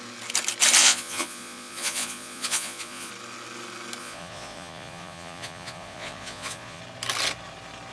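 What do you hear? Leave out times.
Industrial leather sewing machine stitching through thick vegetable-tanned leather: a steady hum with irregular clicks and short clattering runs as the needle drives stitches.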